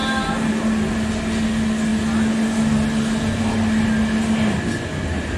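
A steady low hum on one pitch, held for about five seconds before it stops, over a constant background noise.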